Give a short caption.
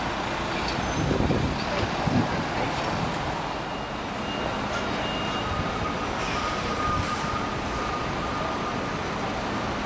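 Steady road traffic noise of a city street, with a few sharp knocks.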